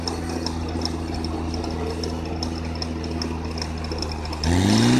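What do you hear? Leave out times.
Winch running under load, reeling in its steel cable and drawing the vehicle forward through snow.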